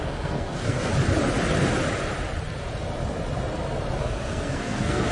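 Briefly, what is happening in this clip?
Small waves breaking and washing up a sandy shore, swelling in three surges.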